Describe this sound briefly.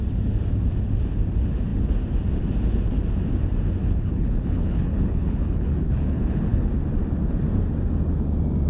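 Yamaha XSR900's inline-three engine pulling under way.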